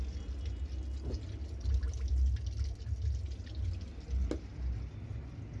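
Water pouring out of a Samsung 6 kg top-load washing machine's drain hose onto the floor, with a low rumble underneath: the machine is draining freely, its drain fault fixed.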